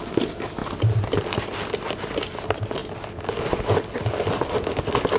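Handbag organizer being pushed and worked into a small structured leather handbag: soft rustling and scraping with many small taps and knocks.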